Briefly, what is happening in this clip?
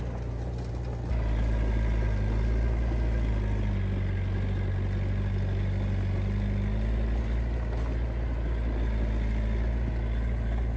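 Heavy diesel engine of earthmoving machinery running steadily, its revs swelling and easing off in slow rises and falls.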